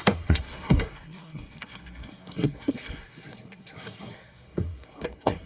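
Irregular knocks and thumps on a bass boat's carpeted deck, about half a dozen, as a fish is landed and brought aboard, over a low steady background.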